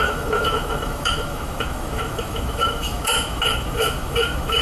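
Metal clicks and clinks from bolts, nuts and a metal antenna mounting bracket being fitted together by hand. There are a couple of single clicks, then a quick run of about four clicks a second from about three seconds in, each with a short metallic ring.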